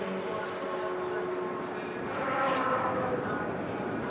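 Open-wheel race car engine running at speed on the oval, a steady high engine note. A louder, higher engine sound swells briefly a little past halfway.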